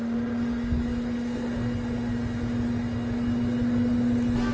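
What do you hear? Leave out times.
Cellulose insulation blowing machine running, air and loose cellulose rushing through the hose into a wall cavity over a steady hum.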